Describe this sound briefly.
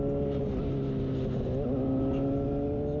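Motorcycle engine heard from the rider's seat while riding, its pitch climbing slowly and dropping back several times.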